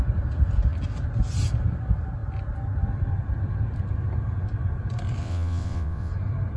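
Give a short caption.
Low steady rumble inside the cabin of a 2023 VW ID.4 electric car creeping slowly into a parking space, with a few faint clicks.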